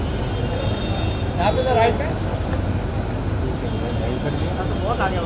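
Steady low hum of a busy indoor event space, with brief calls from photographers' voices about one and a half seconds in and again near the end.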